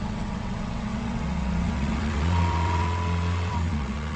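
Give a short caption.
A series of sharp clicks and knocks.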